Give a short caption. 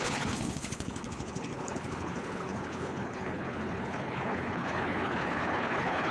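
Vehicles passing on a road.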